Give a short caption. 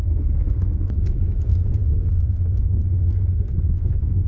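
Honda Element driving slowly on a gravel road, heard from inside the cabin: a steady low rumble of engine and tyres.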